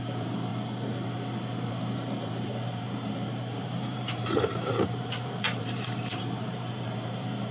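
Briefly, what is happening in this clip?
Small fly-tying tools being handled at the vise.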